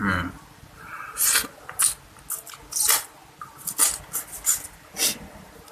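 Cooked crab being eaten by hand: shell being bitten and pulled apart and fingers sucked, heard as a string of about six sharp cracks and smacks with a short low mouth sound near the start.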